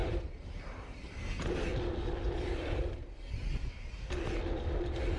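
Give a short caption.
Mountain bike's rear freehub buzzing as the rider coasts, in four stretches broken by short pauses, over a steady rumble of wind and tyres on packed dirt.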